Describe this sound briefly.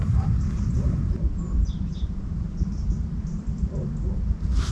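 Birds singing.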